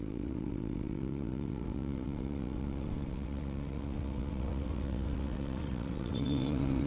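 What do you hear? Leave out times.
Dayun Flasher 200 motorcycle engine running under way, heard from the rider's seat with wind gusting on the microphone.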